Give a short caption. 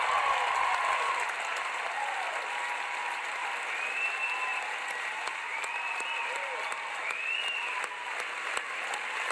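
Large audience applauding steadily after a speech.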